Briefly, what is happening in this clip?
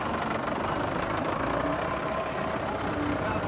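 Vintage tractor engines running steadily as the tractors drive slowly past close by, led by a blue Fordson Major diesel.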